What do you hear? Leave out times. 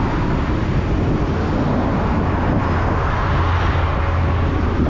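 Steady wind rumble over a mountain bike's handlebar-mounted camera while riding along a road, mixed with the noise of passing motor traffic.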